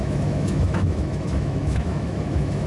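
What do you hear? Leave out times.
Indesit IDC8T3 condenser tumble dryer running a drying cycle: a steady low hum and rumble from the turning drum and fan, with scattered light clicks and knocks.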